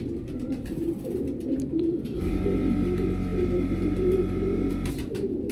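Domestic pigeons cooing continuously in a low, wavering chorus. A steady hum joins in from about two and a half to five seconds in.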